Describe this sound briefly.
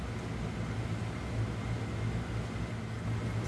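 Steady low hum.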